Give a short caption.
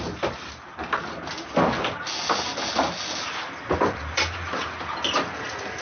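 Scattered household knocks and thumps, with a door among them, as someone moves about the room.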